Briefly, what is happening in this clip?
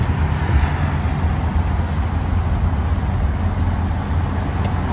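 Steady low rumble of a running motor vehicle, with an even hiss over it.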